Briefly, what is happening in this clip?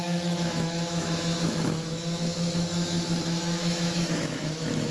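Two-stroke engine of an Echo SRM-266T string trimmer with a newly replaced carburettor, held at high speed.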